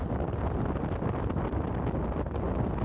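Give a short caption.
Steady wind buffeting the microphone over vehicle road noise.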